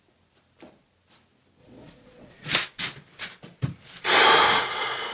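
A man breathing hard through the nose and mouth. First come several short, sharp sniffs, then a dull thump, then one long forceful exhale of about a second that fades away.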